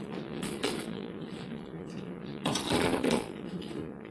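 Metal diesel pump nozzle clattering against the truck's fuel tank filler neck as it is pushed in. A burst of clinks and knocks comes about two and a half seconds in, over a steady low hum.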